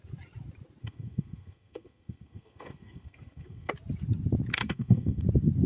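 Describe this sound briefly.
Scattered light clicks and knocks of an air rifle being handled and raised to aim.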